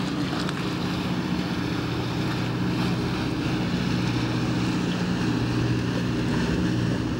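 A boat engine running steadily, a low even hum, with wind buffeting the microphone.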